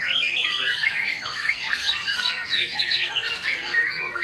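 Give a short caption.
White-rumped shama (murai batu) singing.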